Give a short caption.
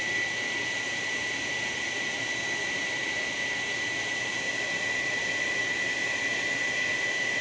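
Small handheld blow dryer running steadily: a high, steady whine over rushing air, drying wet paint.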